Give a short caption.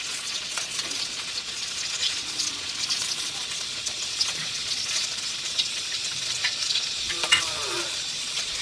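Tortang talong, a grilled eggplant coated in beaten egg, is laid into hot oil in a wok and sizzles as it fries. The sizzle starts suddenly as it hits the oil and keeps going steadily.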